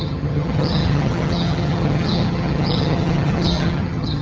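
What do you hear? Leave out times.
City waterfront ambience: a steady low hum of the city.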